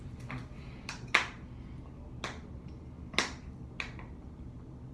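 Thin plastic water bottle crackling as it is squeezed and crushed in the hands while drunk from: about six separate sharp cracks, the loudest just over a second in.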